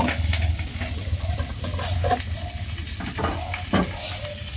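Steady hiss over a low hum, with scattered light knocks and clinks of plastic bowls and utensils being handled.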